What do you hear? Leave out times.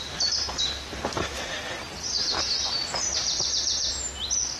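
Wild songbirds singing in woodland: short phrases of rapidly repeated high notes, over a faint steady background rumble, with a few faint knocks.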